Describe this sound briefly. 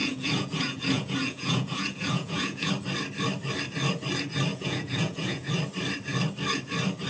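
Abrasive stone on a guided-rod knife sharpener rubbing along the edge of a Damascus-steel kitchen knife in steady, rapid back-and-forth strokes, a continuous gritty scraping.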